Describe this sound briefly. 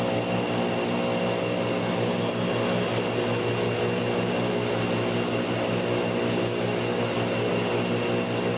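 Motor of a small aluminum flood boat running steadily under way, a loud, even engine drone at one unchanging pitch with a steady hiss over it.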